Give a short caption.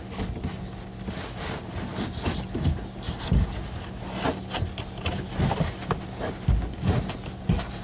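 Handling noise from a 12-inch Image Dynamics IDQ12 subwoofer being lifted and set into the cut-out of a carpeted rear deck shelf: scattered knocks, taps and rustling.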